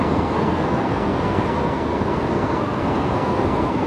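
Steady road and engine noise inside the cab of a moving van.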